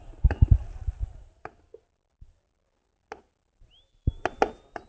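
Fireworks shells bursting in the sky: scattered sharp bangs, a few in the first two seconds, then a quick run of bangs near the end. A high steady whistle sounds alongside that last run.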